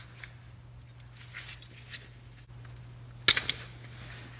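Old drum brake shoes, springs and link being pulled apart by hand: faint metallic clicks and rattles, with a sharp metal clink about three seconds in, over a steady low hum.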